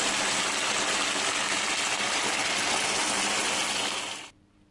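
Mutton curry gravy bubbling and sizzling in a karahi over a gas flame: a steady hiss that cuts off abruptly about four and a half seconds in.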